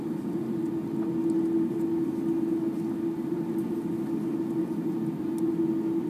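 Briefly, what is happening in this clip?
Airbus A330-200 cabin noise while taxiing, heard inside the cabin: a steady low drone from the jet engines at low taxi power, with one held low tone.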